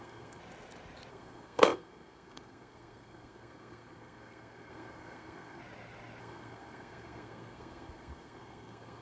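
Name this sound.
room tone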